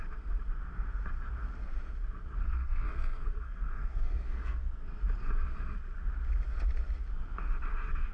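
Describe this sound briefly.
Skis sliding and scraping over packed snow on a downhill run, with short louder scrapes now and then, under a steady low rumble of wind on the camera's microphone.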